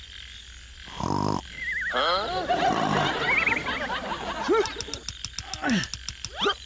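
Frogs croaking: a chorus of wobbly, warbling calls over a steady high tone, with a fast run of ticks and a few quick rising calls near the end.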